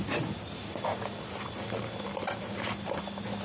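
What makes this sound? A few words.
watch boxes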